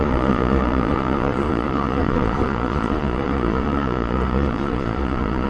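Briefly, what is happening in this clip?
Tram running along street track, heard from the driver's cab: a steady rumble of wheels on rail and running gear, with faint steady tones from the drive.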